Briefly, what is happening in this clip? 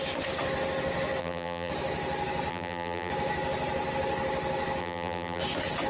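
Dog meat-strip forming and extrusion line running.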